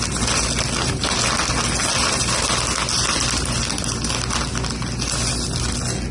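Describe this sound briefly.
Crinkling and rustling of a brown sugar package, with many small clicks, as brown sugar is added to the sauce.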